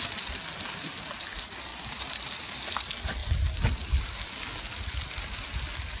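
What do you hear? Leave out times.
Garden hose jet spraying and splashing onto grass and soil, a steady hiss, with dull low thumps now and then.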